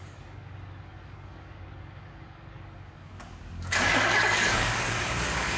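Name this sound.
car engine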